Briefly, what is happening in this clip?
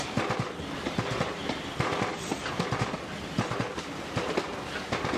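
Railway carriages running along the track, the wheels clattering with rapid, irregular clicks over rail joints, heard from an open carriage window.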